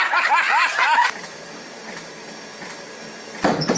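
People laughing for about a second, then a cut to a low steady background. Near the end comes a sudden thump and clatter as a man stumbles and falls off a running treadmill.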